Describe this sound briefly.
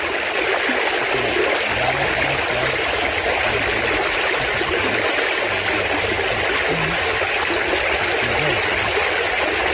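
Water running steadily through the freshly cleared breach in a peat beaver dam, the pond draining out through the gap.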